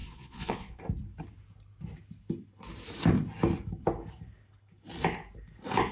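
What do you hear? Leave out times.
Kitchen knife slicing an onion on a wooden cutting board.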